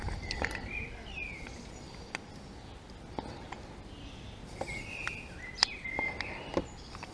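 A few faint metal clicks from brake pads being pushed and seated by hand into a motorcycle front brake caliper, with birds chirping in the background.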